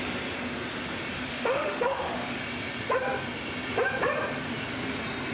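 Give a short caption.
A dog barking in short, rising yaps.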